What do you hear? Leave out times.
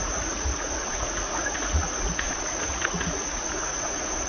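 Shallow rocky stream running steadily over stones, with a steady high hiss and a few faint clicks.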